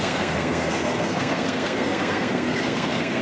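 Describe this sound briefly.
Double-stack intermodal container train rolling past: a steady, loud rumble and clatter of well-car wheels on the rails.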